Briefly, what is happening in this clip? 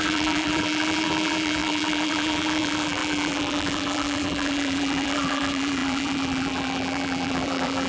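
Yamaha R6 sport bike's inline-four engine, heard from onboard, accelerating through the gears.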